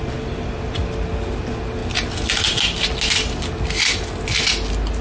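A raw onion slice being cut with a chef's knife held in the hand, giving a quick run of short crisp crunches and crackles from about two seconds in.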